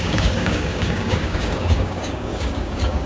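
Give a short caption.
American Flyer S gauge model trains running on the layout's track: a steady whir and rumble of the motors and wheels, with scattered clicks.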